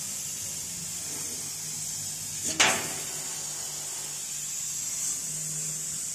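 CO2 laser cutting machine running while it cuts MDF, with a steady low hum and high hiss from the machine. There is one sharp knock about two and a half seconds in.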